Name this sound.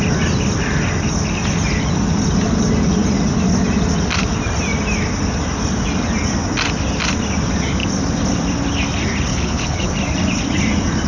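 insects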